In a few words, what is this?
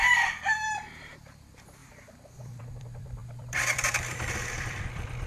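rooster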